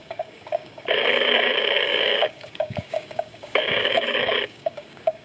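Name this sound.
animal bell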